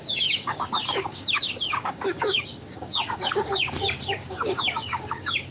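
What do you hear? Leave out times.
A flock of young Aseel chickens clucking and peeping as they feed.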